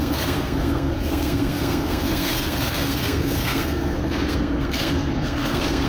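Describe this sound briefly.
Curry chicken simmering in a covered pan on medium heat: irregular pops and ticks of bubbling under the glass lid over a steady low hum.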